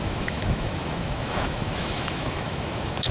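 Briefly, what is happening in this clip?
Wooden spoon knocking against the side of a wooden bowl as it stirs a liquid.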